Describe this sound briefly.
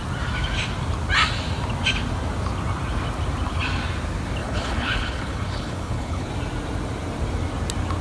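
Wild birds calling from the riverside trees.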